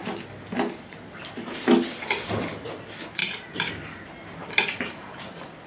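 Chopsticks clicking and tapping against dishes in irregular, scattered taps while eating.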